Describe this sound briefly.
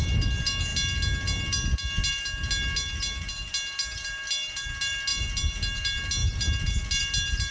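Mechanical railroad crossing bell ringing steadily as the crossing is active, while an approaching train's horn sounds three blasts.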